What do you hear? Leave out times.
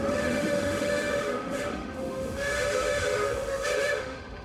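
Steam locomotive chime whistle of the Cedar Point and Lake Erie Railroad blowing two long blasts, several notes sounding together.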